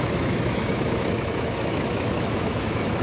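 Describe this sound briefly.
Large bus diesel engine idling steadily.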